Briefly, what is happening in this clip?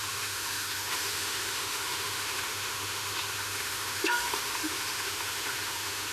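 Marinated mutton sizzling in hot mustard oil in an aluminium pressure cooker as it is added by hand, a steady frying hiss. A few sharp knocks break in.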